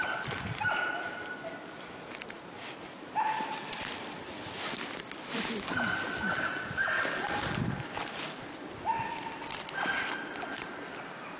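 Footsteps and paws moving over dry twigs and moss on a forest floor, with many sharp twig snaps and crackles and a few dull thumps. Short, high, steady calls of about half a second recur every few seconds.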